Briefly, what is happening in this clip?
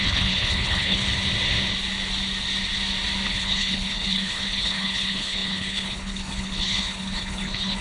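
Motorboat engine running steadily underway with a constant hum, over the rush of water and wind past the moving boat.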